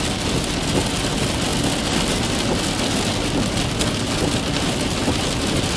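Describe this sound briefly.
Steady hiss of rain while driving, with a low, even vehicle hum underneath.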